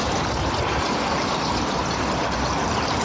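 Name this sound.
ambient noise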